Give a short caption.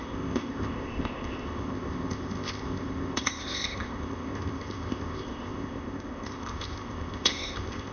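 Metal chopsticks clinking now and then against a ceramic bowl as noodles and greens are stirred and lifted out of broth, a dozen or so sharp separate clicks.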